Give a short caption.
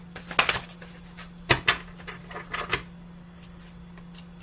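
A deck of tarot cards shuffled by hand.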